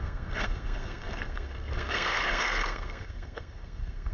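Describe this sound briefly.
Snowboard running over packed snow, heard from a camera on a selfie stick.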